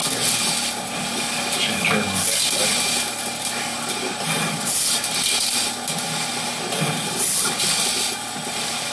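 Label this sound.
camera cable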